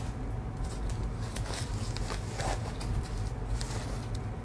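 Plastic and foam packaging wrap rustling and crinkling in irregular bursts as a camera body is unwrapped from it, over a steady low hum.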